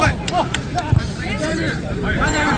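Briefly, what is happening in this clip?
Voices of players and spectators calling out across the field, not close to the microphone.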